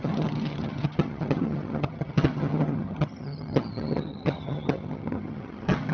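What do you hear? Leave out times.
Aerial fireworks display: a rapid, unbroken stream of overlapping bangs and crackling shell bursts.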